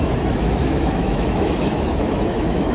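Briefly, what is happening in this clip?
A New York City Subway train running on the tracks: a loud, steady rumble and clatter of wheels on rail.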